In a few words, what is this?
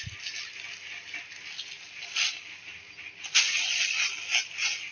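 plastic bag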